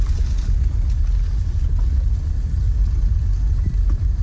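Car driving slowly, a steady low rumble of engine and road noise heard from inside the car.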